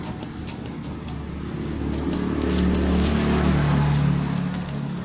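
Scissors cutting through a kraft-paper sewing pattern: an irregular run of snips and paper crackle.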